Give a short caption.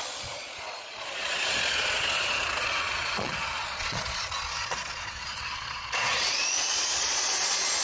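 Power saw cutting notches in a wooden stair stringer.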